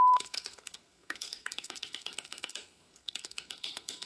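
Bars-and-tone test signal: a steady 1 kHz reference tone, the loudest sound here, sounding for about half a second at the start. It is followed by a run of light, quick clicks, about eight a second, broken by a brief pause a little before the three-second mark.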